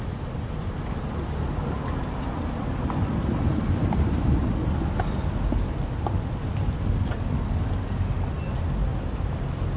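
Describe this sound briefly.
Steady low rumble of a bicycle riding along a concrete city sidewalk: tyre and wind noise.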